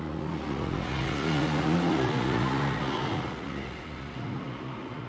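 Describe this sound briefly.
A motor vehicle passing along a narrow city street.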